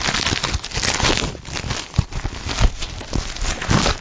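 Packaging crinkling and rustling in irregular bursts as a white mailer is pulled open and the paper bag inside is drawn out.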